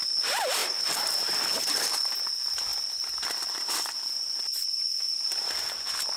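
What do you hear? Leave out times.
A sectional folding camp cot being put together: its poles scrape and squeak as they are pushed through the nylon sleeves, with clicks and rustling of the fabric. Underneath, a steady high insect drone carries on throughout.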